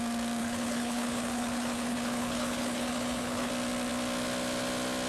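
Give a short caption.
Yamaha MT-125's single-cylinder four-stroke engine running at a steady cruise under wind rush.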